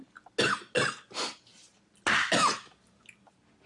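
A person coughing: three quick coughs, then two more about a second later.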